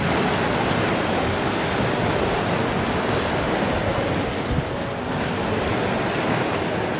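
Sea waves breaking and washing up a pebble beach in a steady surf, with some wind on the microphone.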